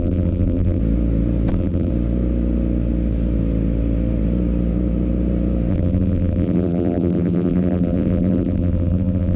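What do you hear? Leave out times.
600cc road-racing motorcycle engine running close by at low revs while the bike rolls slowly.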